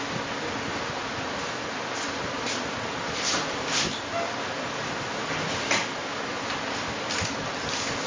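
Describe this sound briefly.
Kevlar composite fuel tank shells and tools being handled on a workbench: light knocks and clatter come now and then.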